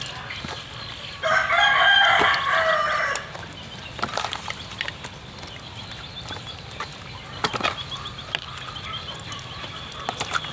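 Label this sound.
rooster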